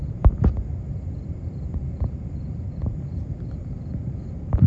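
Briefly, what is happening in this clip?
Fingertip taps on a smartphone touchscreen while typing and deleting on the on-screen keyboard.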